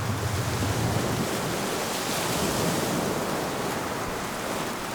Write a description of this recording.
This is an experiment using 2 x Beyer Lavaliers, 1 Hydrophone and 1 contact mic on a half submerged rock. Recorded on a MixPre 3.